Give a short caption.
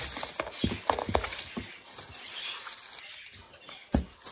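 Leafy greens, romaine lettuce and curly kale, handled and torn by hand: irregular rustling and crunchy crackling.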